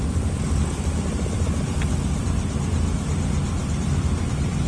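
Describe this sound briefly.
Small two-bladed Robinson R44 helicopter idling on the ground: its engine runs and its main and tail rotors turn at low speed, giving a steady low drone with a rapid chop.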